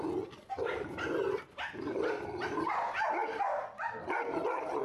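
A Pakistani bully dog barking repeatedly, a run of barks about two a second.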